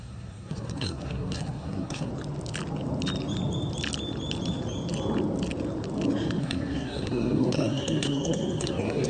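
Baby tapir chewing and smacking its mouth, starting about half a second in: many wet clicks and crunches. From about halfway in, short high whistling tones come over the chewing.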